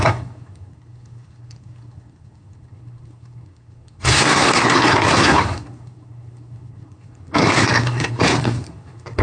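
A plastic bag of shredded mozzarella crinkling and rustling as it is shaken out, in three bursts of a second or so each with silence between.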